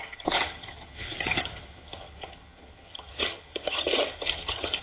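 Trading-card packaging being opened by hand: scattered sharp crackles and small tears of wrapper and box packaging, growing busier over the last couple of seconds.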